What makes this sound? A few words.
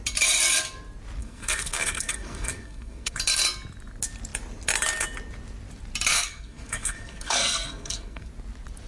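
bowl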